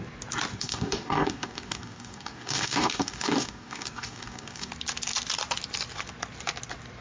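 Clear plastic wrapper of a Shopkins mystery pack being cut with scissors and then crinkled and torn open by hand: irregular crackles and rustles, loudest around three seconds in.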